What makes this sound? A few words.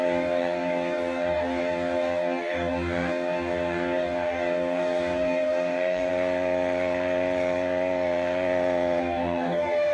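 motorized bicycle engine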